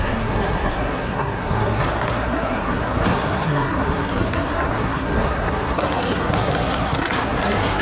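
Steady outdoor background noise of an open town square, a low hum with hiss, and a few faint clicks near the end.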